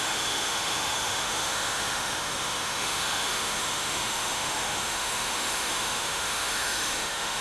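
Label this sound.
circular saw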